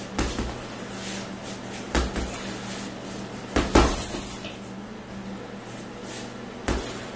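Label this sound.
punching bag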